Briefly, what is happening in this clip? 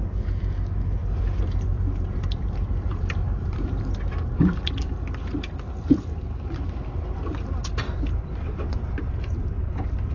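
Water splashing, trickling and dripping as a wet nylon fishing net is hauled over the side of a small boat, with knocks against the hull.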